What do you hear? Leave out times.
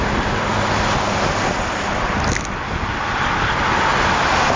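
Road noise of a car driving at highway speed: steady tyre and wind noise, with louder swells as a tractor-trailer and other vehicles go by.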